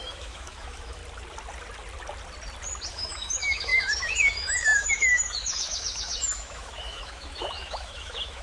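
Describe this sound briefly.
Small birds chirping and trilling over a steady hiss.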